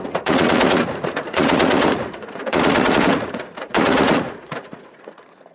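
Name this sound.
machine gun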